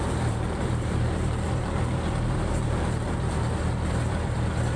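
Fishing boat's diesel engine running steadily at a constant speed: a loud, even, low drone with a pulsing hum.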